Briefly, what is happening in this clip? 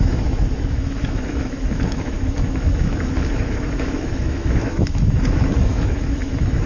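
Mountain bike rolling fast down a dirt trail: a steady low rumble of tyres on packed dirt and wind on the microphone, with scattered clicks and rattles from the bike.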